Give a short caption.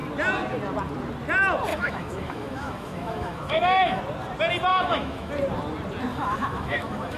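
Outdoor football ground.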